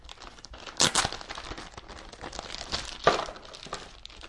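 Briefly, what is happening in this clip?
Clear plastic packaging crinkling as it is handled and unwrapped.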